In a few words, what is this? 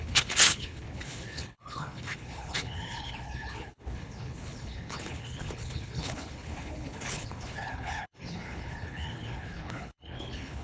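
rooster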